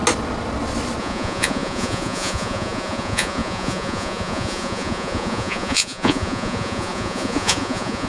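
Homemade 2 kV surge generator with a 14 ohm source firing test pulses, heard as about six sharp snaps at uneven intervals. The loudest comes about six seconds in, with another close behind it.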